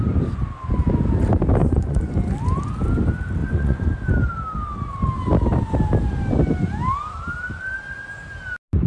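Siren wailing, its pitch rising quickly and then sinking slowly in long cycles of about four to five seconds, over a heavy rumble of wind on the microphone. It cuts off abruptly near the end.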